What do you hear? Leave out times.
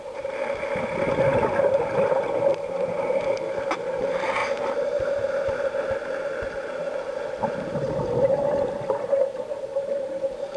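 Scuba regulator breathing underwater.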